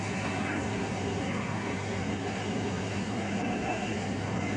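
Steady low electrical hum under quiet room tone, with a few faint soft handling sounds just before the end.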